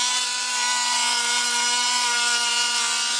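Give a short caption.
Small two-stroke engine of a radio-controlled drag car running at a high, steady pitch.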